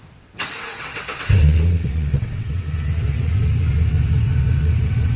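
A GM 6.2-litre LS3 V8 being started: the starter cranks for about a second, the engine catches about one and a half seconds in with a loud flare, then settles into a steady, low idle.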